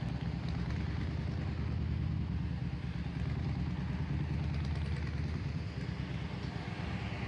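Vehicle engine idling steadily, a low even rumble.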